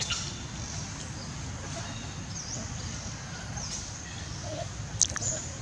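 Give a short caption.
Outdoor woodland ambience.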